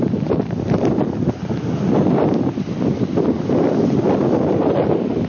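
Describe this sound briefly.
Wind buffeting the microphone in irregular gusts.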